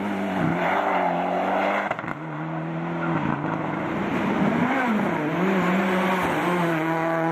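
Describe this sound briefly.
Rally cars, among them Mitsubishi Lancer Evolutions, driven hard through tarmac bends one after another: engines revving up and dropping back again and again through gear changes, with some tyre squeal.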